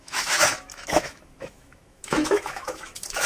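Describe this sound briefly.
Small freshwater snails being washed by hand in a steel basin of water: their shells rattle and scrape together, and the water splashes and sloshes, in uneven bursts.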